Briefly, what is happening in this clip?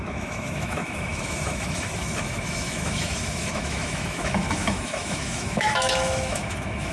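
Cow dung log-making machine running, its screw extruder driven by a belt pulley.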